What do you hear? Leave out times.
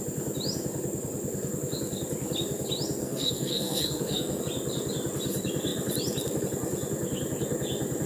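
Small birds chirping in short notes, with a few quick rising whistles scattered through, over a steady high insect whine and a low, fluttering outdoor background noise.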